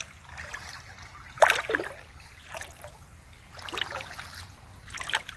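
A hooked barbel thrashing in shallow river water: a handful of separate splashes, the loudest a little over a second in.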